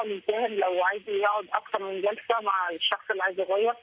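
Speech only: a person talking continuously over a narrow, telephone-like line that cuts off the high end of the voice.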